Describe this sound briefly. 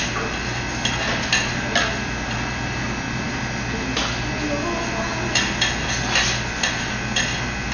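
Light clinks and taps of kitchen utensils and dishes, about ten scattered through, over the steady hum of an air conditioner.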